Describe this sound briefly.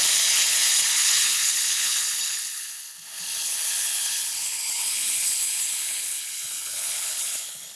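Steam locomotive Northern Chief, a 15-inch gauge engine of the Romney, Hythe and Dymchurch Railway, venting steam with a loud hiss.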